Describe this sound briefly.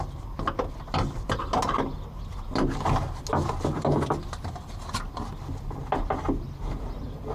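Irregular clicks, taps and scrapes of gloved hands handling a car's sheet-metal fuel pump access cover and its plastic wiring connector on the floor pan.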